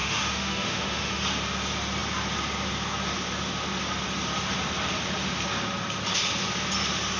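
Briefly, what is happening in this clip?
Forklift engine idling steadily, with a few faint knocks from the panels on its forks being handled.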